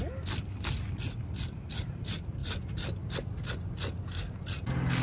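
Hand fish scaler scraping the scales off a large grouper in rapid, even strokes, about four a second. Near the end a low hum comes in under the scraping.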